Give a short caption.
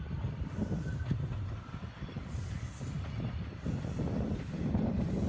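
A TTC subway train running past on open track, a loud rumble of wheels on rails that swells and eases.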